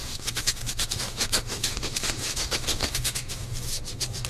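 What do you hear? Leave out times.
Fingertips rubbing and scratching over a velvet choker and the skin around it, close to the microphone.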